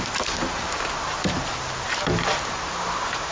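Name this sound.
wood knocks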